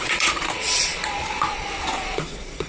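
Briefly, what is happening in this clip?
Eating sounds at a table.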